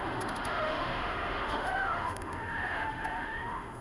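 Steady car road noise at highway speed, with a wavering tyre squeal from about half a second in until shortly before the end.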